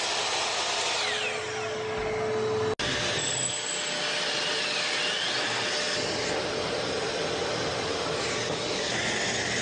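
Drill boring pocket holes in plywood through a pocket-hole jig, with a dust extractor running steadily alongside. The sound drops out for an instant about two and a half seconds in.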